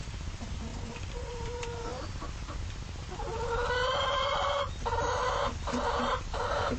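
Domestic hen calling: a faint short call about one and a half seconds in, then from about halfway a loud, drawn-out call that swells and goes on as a string of long notes with short breaks until the end.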